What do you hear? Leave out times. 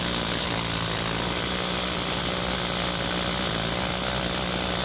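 Power tool running steadily on a long extension and socket fitted to a seized common-rail diesel injector, to work it loose.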